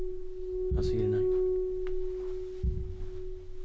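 A steady, pure sustained tone, a drone held under the scene, with deep low thuds about a second in and again near three seconds.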